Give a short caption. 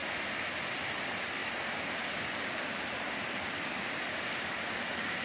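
Cascading water rushing and splashing over rocks and concrete steps, a constant, unchanging rush.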